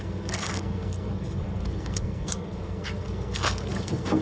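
A boat's engine runs steadily under a few sharp clicks and knocks of gear and lobster being handled on deck. The loudest knocks come near the end.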